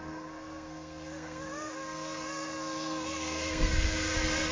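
Small electric RC helicopter's rotor and motor whine, a steady buzzing tone that grows louder as it spools up and lifts off, with brief rises in pitch as the throttle changes. Low rumbling noise joins from about three and a half seconds in.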